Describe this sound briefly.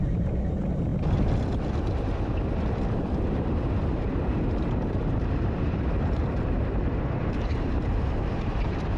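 Electric go-kart motor whining, its pitch rising slowly as the kart gathers speed, over a rush of wind and road noise.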